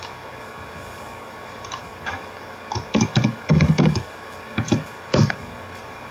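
Computer keyboard and mouse clicks with a few light knocks, in a short scattered cluster from about halfway through, the sharpest click about five seconds in; otherwise near silence.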